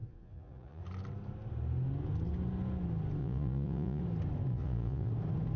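Ram 1500 EcoDiesel's 3.0-litre V6 turbodiesel heard from inside the cab as the truck accelerates, getting louder over the first two seconds, its pitch rising and falling as it pulls.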